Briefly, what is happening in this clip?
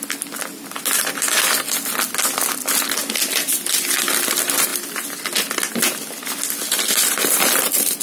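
Paper envelope made from a sheet of notebook paper being handled and opened by hand: irregular crinkling and rustling of the paper.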